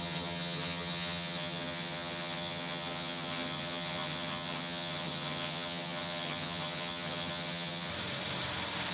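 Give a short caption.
Small petrol engine of a portable air compressor running steadily at a constant speed.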